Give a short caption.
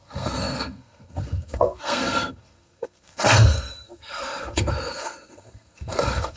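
Hands working a fuel-line fitting loose on top of a car fuel tank: intermittent rubbing and scraping noises.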